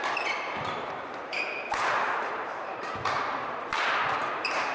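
Badminton rally: two sharp racket strikes on the shuttlecock about two seconds apart, echoing in the hall, with short squeaks of court shoes and lighter footfalls between.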